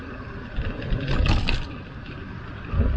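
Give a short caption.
Riding noise from a moving bicycle.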